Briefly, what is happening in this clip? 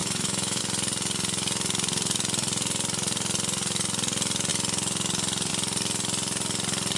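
A small engine running steadily at a constant speed.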